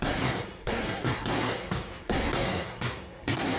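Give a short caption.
Aerial fireworks going off in quick succession.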